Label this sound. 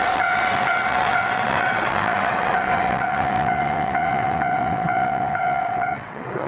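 level crossing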